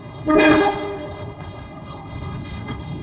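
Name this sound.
train horn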